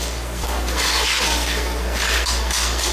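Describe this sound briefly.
Drilling and tapping a hole in a Vortec 4200 engine's main-bearing girdle.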